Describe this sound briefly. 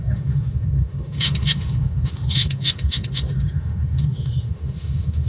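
Steady low rumble of a car idling in slow city traffic, heard from inside the cabin.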